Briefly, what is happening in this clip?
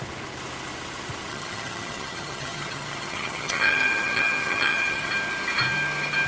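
AŽD 71 level crossing clearing after a train: a low motor hum as the barrier booms lift.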